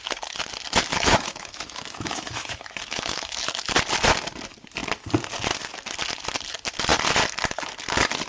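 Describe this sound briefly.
Silver foil wrappers of trading-card packs crinkling as hands open the packs and handle the cards, in a run of irregular crackly rustles.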